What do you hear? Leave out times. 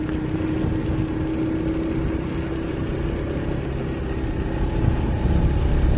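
Small motorcycle engine running while riding, with wind rumbling on the microphone; the engine note rises and falls.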